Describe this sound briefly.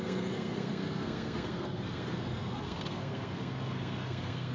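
Motorcycle engine idling with a steady low rumble.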